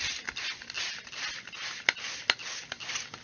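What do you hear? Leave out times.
Baking soda and vinegar fizzing on paper.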